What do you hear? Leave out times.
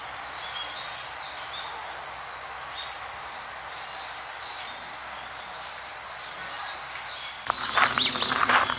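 Outdoor ambience with scattered short bird chirps over a steady background noise.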